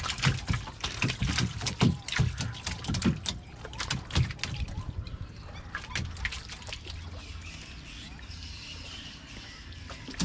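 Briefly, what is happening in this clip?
Sharp knocks, clatters and splashes as a fishing net is hauled hand over hand into a small outrigger canoe and fish are picked out of it.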